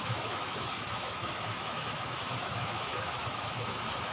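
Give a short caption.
Steady rush of water from a small rain-swollen stream and waterfall, with rain falling on the water surface.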